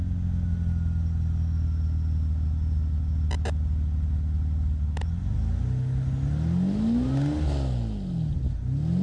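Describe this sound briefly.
BMW E34 with a V12 engine, heard at the exhaust: idling steadily.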